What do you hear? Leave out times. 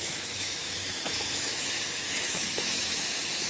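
Onion, tomato, garlic and green-chilli masala sizzling in desi ghee in a frying pan over a wood fire, stirred with a wooden spoon. A steady frying hiss.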